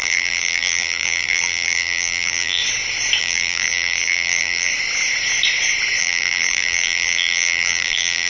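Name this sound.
insects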